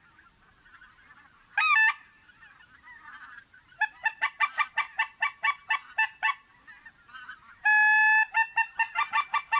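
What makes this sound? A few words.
goose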